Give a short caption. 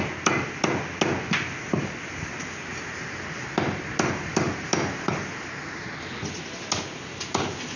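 Heavy steel meat cleaver chopping mutton on a round wooden butcher's block: repeated sharp chops, mostly in quick runs of several strokes with short pauses between.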